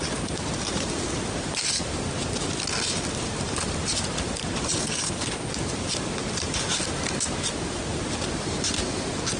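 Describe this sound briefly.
Origami paper rustling and crinkling faintly as fingers fold and crease it, in irregular runs of short crisp crackles.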